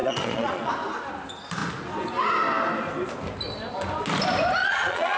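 Volleyball hits echoing in a large sports hall as the ball is served and played, with players and spectators shouting and calling, louder from about four seconds in.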